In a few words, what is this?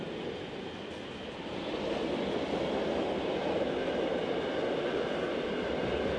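freight train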